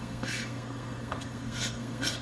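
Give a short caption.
A metal utensil stirring flour and other dry ingredients in a bowl.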